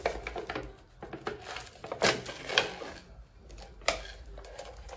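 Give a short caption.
Paper lid of an instant-noodle cup being peeled back, with crinkling and irregular sharp crackles and rustles as the cup is handled.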